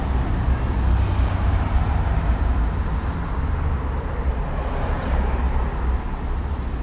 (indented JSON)
{
  "title": "Adrianópolis, Manaus - Amazonas, Brésil - Rua Teresina at down",
  "date": "2012-07-18 18:02:00",
  "description": "In one of the few streets still arborized of Manaus, some birds maintain a pastoral soundscape punctuated by the steady stream of cars. Some children home from school.",
  "latitude": "-3.11",
  "longitude": "-60.01",
  "altitude": "75",
  "timezone": "America/Manaus"
}